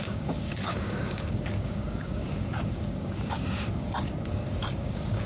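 Monofilament gill net rustling and crackling as a fish is worked free of the mesh by gloved hands: scattered short clicks and crinkles. A steady low hum runs underneath.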